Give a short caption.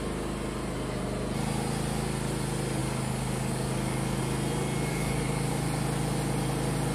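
Wood-Mizer LT35 band sawmill running steadily, its engine driving the band blade through a southern yellow pine cant to cut boards.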